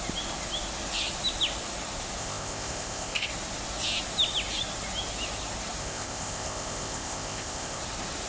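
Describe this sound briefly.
Black drongo calling: a quick run of short, high notes.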